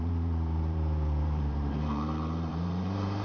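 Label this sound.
car engine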